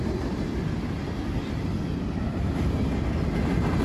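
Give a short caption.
Freight train rolling past, a steady rumble of rail cars with wheels clicking over rail joints.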